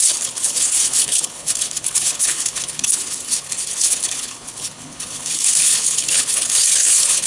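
Thin split-bamboo strips rustling, ticking and clicking against each other as they are woven by hand, with a denser, louder scraping rustle near the end.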